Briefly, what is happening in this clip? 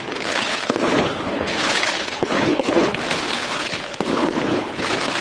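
Fireworks display.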